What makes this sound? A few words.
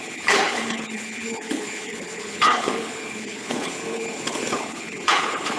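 shovel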